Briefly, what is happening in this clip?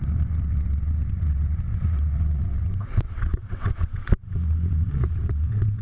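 Jet ski engine running at speed, a steady low rumble with wind and splashing water.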